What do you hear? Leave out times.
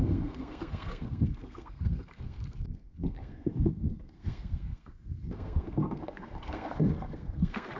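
Kayak paddles dipping and splashing in lake water as a double fishing kayak is paddled along, with uneven low wind rumble on the microphone.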